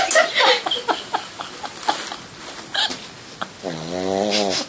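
Small dog asleep and snoring: a run of short clicking breaths, then one longer pitched snore about four seconds in.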